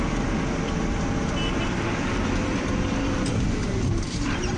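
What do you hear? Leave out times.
Tractor engine running steadily, heard from inside the cab as the tractor crawls along, its note drifting slowly.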